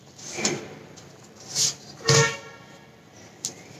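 Hands rubbing and scraping dry wheat flour mixed with ghee against a stainless-steel bowl, in several short rustling surges. A brief pitched sound comes a little past halfway, and a sharp click near the end.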